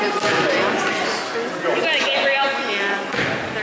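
Basketball bouncing on a hardwood gym floor: a few sharp bounces, two of them close together near the end, as the free-throw shooter dribbles before the shot. Spectators' voices echo in the gym.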